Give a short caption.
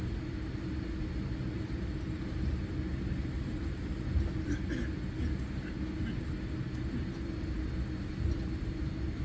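Steady low rumble of a Boeing 787-8 airliner, with a few faint brief bumps.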